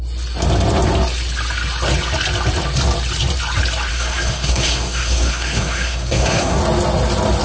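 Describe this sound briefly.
Kitchen faucet running into a stainless steel sink while a ceramic cat food bowl is washed, with occasional clinks and knocks.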